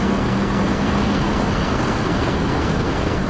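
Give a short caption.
Suzuki Hayabusa's inline-four engine pulling steadily at highway speed, its note holding nearly level with small shifts in pitch, under heavy wind rush on the rider's microphone.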